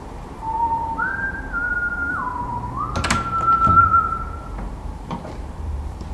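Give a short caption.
A person whistling a slow run of a few long held notes that step up and down in pitch.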